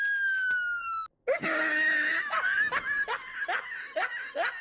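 A long, high whistle-like tone that slowly sinks in pitch and cuts off about a second in, followed by a run of high-pitched laughter: falling "ha" sounds, about two a second.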